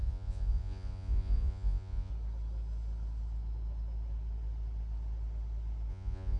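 Heavy mobile crane diesel engines running steadily during a lift, a constant deep drone.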